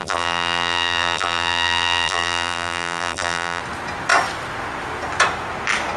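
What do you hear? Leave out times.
Restored Howard street clock movement running.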